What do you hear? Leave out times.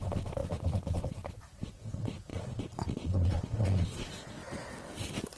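Glue being squeezed from a plastic squeeze bottle onto paper, with small clicks and soft knocks of the bottle and hands on the cutting mat.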